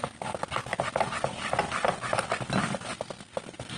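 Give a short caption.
Metal spoon stirring a thick mayonnaise, yogurt and cornflour mix in a ceramic bowl: faint, irregular clicks and scrapes of the spoon against the bowl.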